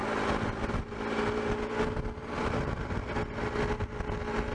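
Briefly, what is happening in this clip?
Triumph Explorer's three-cylinder motorcycle engine running on the move.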